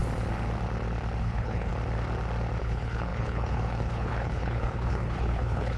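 Six-cylinder engine and propeller of a Cessna Skylane at takeoff power as the plane lifts off, a steady drone.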